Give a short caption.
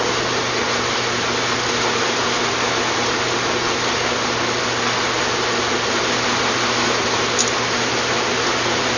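Steady whir and hum of a running fan.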